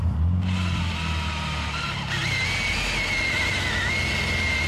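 Cordless drill running steadily as it bores the centre hole through the sheet-metal side panel of a Ford Transit van. There is a low hum under a high whine that steps up in pitch about two seconds in.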